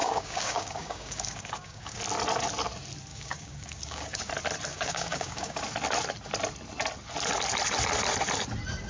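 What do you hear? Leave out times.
Sand and small pebbles sliding and pouring out of a plastic toy dump truck's tipping bed, a gritty rattling hiss made of many small clicks.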